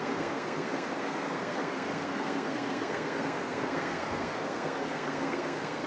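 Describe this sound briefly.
Steady, even rushing noise with a faint low hum beneath it, unchanging throughout; no bird calls are heard.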